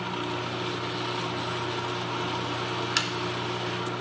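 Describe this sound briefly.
Drill press motor running steadily with a constant hum while the bit is fed down into a block of wood.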